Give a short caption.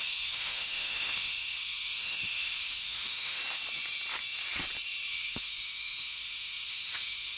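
Steady chorus of insects, a continuous high buzz, with scattered rustles and snaps of plants being handled and pulled.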